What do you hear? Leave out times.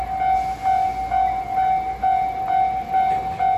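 Japanese level-crossing warning bell ringing in a steady, regular ding-ding while a limited express train passes.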